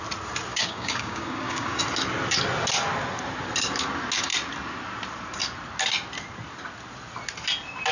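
Irregular sharp metallic clinks and clicks, some in quick clusters, of hand tools being worked on a car's wheel nuts as they are loosened by hand.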